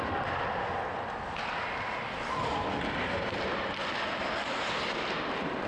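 Ice hockey play heard through a skating player's GoPro: skate blades scraping the ice and a constant rumble of the skater's motion on the microphone, with knocks of sticks and puck and faint shouts across the rink.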